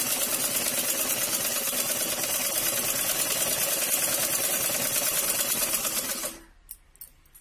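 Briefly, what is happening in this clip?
Usha sewing machine stitching a seam through layered shawl fabric.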